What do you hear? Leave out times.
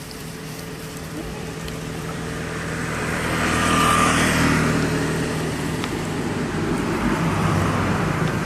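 A motor vehicle passing by.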